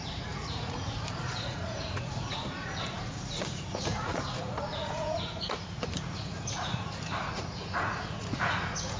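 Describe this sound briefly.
Bamboo slats knocking and clacking against each other as they are handled and fitted into a bamboo slat wall panel.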